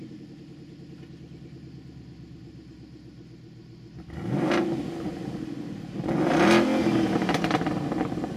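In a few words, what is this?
car engine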